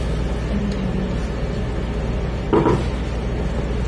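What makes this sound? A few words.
cookware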